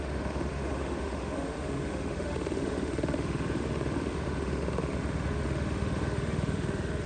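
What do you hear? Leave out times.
Helicopter hovering low.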